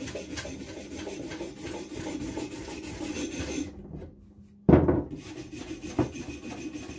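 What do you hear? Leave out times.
Wire brush scrubbing dirt and rust off a steel axe head laid on a plywood bench, in rapid back-and-forth strokes.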